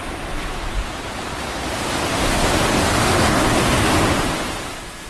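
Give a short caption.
Gentle surf on a sandy beach.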